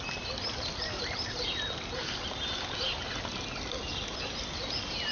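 Birds chirping in quick repeated calls over a steady rush of running water.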